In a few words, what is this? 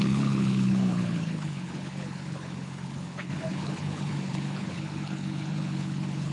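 sports car engine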